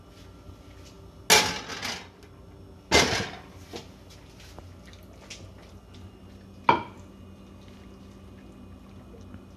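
Cookware clattering: a metal pan knocked and scraped against a glass serving dish as curry is emptied out, with two loud clatters about one and a half and three seconds in. A sharp knock follows midway, then light taps as a wooden spatula works in the glass dish.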